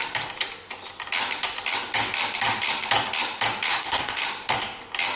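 Original Odhner pinwheel mechanical calculator being cranked over and over, each turn a quick clatter of clicks from the pinwheels, crank and counter mechanism. The turns are the repeated subtractions of a long division, and a small bell rings right at the end, the machine's signal that the result has gone into underflow.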